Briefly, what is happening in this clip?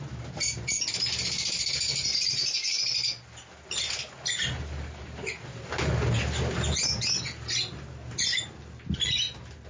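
Small cage birds flapping their wings in repeated short, irregular flurries.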